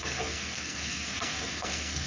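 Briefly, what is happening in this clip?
Chopped onions sizzling in hot sesame oil in a nonstick kadai, a steady frying hiss. A wooden spoon stirs them, tapping against the pan at irregular moments.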